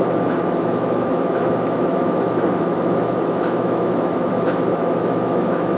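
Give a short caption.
Steady low background hum of the room.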